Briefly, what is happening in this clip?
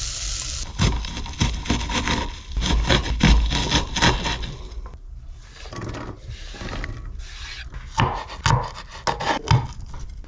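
Kitchen knife chopping onion on a bamboo cutting board: irregular sharp knocks.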